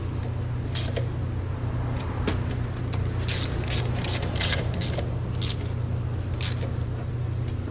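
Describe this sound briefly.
Hand ratchet clicking in short, irregular runs as the 10 mm valve cover bolts are tightened by hand, each one snugged down by feel rather than with a torque wrench.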